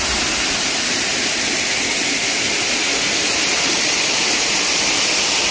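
Small forest waterfall cascading over rocks into a pool: a steady rush of falling water.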